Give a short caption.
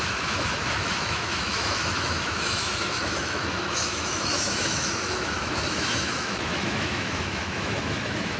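Freight train of tank cars rolling past, its steel wheels rumbling steadily on the rails.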